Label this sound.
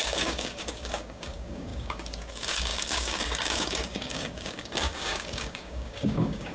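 plastic wrapping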